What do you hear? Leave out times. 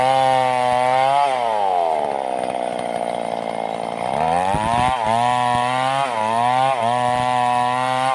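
Two-stroke chainsaw cutting through a thick log.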